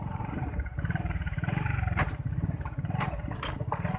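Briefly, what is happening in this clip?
Small motorcycle engine running steadily under wind rumble on the microphone, heard from the pillion seat.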